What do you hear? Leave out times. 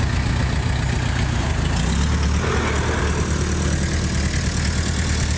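Diesel engine of a Komatsu D20P crawler bulldozer running steadily.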